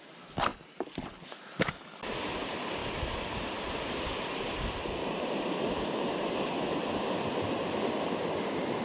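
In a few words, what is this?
river water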